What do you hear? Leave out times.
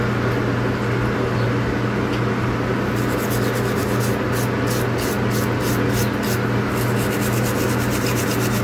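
Steel wool scrubbing the vinegar-wet plastic housing of a pressure pump's flow-switch valve to scour off corrosion. It starts as a steady rub.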